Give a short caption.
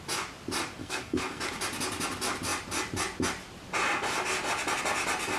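Felt-tip Sharpie marker drawing on paper.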